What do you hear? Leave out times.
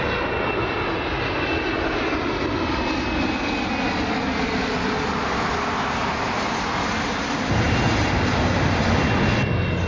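Regional jet airliners passing low overhead on landing approach: a steady jet engine rush with a high turbofan whine. A swirling, sweeping quality comes as each jet goes over, and the sound changes abruptly several times at edits between passes.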